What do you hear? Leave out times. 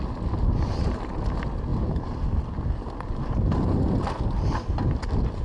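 Mountain bike riding along dirt singletrack: wind buffeting the microphone over a low rumble of tyres on dirt, with many small clicks and rattles from the bike.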